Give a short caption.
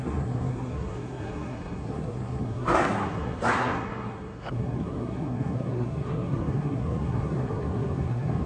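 Steady low hum of a ship's machinery.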